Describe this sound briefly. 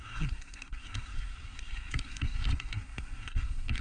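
Mountain bike descending a rough dirt trail, heard from a helmet-mounted camera: a loud, low rumble of wind and tyres, with many sharp knocks and rattles as the bike hits roots and bumps.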